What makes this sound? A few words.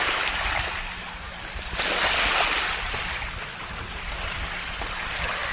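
waves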